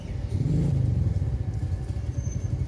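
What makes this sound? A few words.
motorcycle engine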